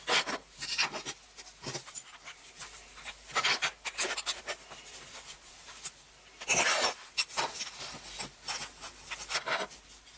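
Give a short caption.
Restored hand drill parts, wooden handles and steel pieces, being handled and fitted together on a wooden table: scattered clicks, taps and rubbing.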